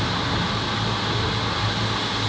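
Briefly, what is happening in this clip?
Steady rush and rumble of a FlowRider sheet-wave machine: a thin sheet of water pumped at speed up the padded surface under a rider.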